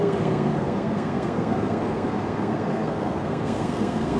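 Mercedes-Benz O405 bus running along the road, its engine and drivetrain noise heard steadily from inside the passenger cabin, with a short falling whine near the start.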